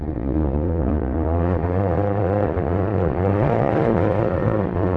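Arctic Cat Blast snowmobile's two-stroke twin engine accelerating under way. Its pitch climbs over the first second or two, then holds steady at higher revs.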